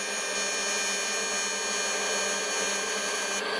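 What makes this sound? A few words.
TIG welder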